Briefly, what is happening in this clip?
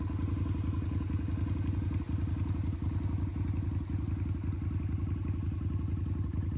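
Water pouring over a small concrete check dam into the stream below, a loud, steady low rumble.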